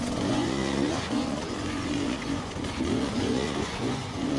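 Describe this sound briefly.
Dirt bike engine, close up, revving up and down over and over as it labours up a steep, rocky hill climb, the throttle blipped constantly to find grip, with other dirt bikes running alongside.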